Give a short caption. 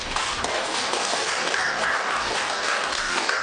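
Audience applauding: many hand claps in a dense, steady patter.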